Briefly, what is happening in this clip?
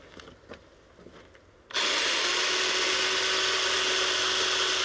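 Reciprocating saw cutting open an animal's head.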